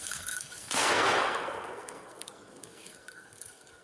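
A single black-powder muzzleloader shotgun shot about a second in, its report rolling away over a couple of seconds.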